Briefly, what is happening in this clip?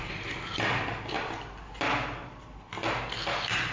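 Printed circuit boards with their bundled wires being handled on a wooden tabletop.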